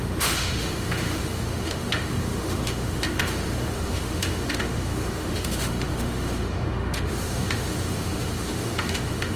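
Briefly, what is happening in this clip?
Irregular metallic clicks and clinks of a wrench on the clutch-finger adjusting bolts and jam nuts of a John Deere 450B steering clutch pressure plate, over a steady low hum.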